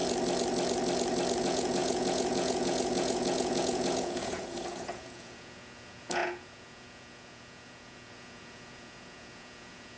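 A pair of plastic bevel gears spun fast under load by the gear tester's motors: a steady whir with a fast, even rattle of the teeth meshing. It winds down and stops about four and a half seconds in, and a single short clunk follows about a second later. The teeth are chewed up, with plastic shavings torn from them.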